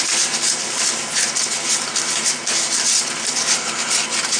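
Moist towelette rubbed and crumpled between the hands as they are wiped clean, a run of soft, irregular rustles and crinkles.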